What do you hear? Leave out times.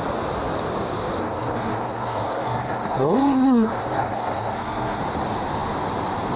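Steady high-pitched chorus of insects.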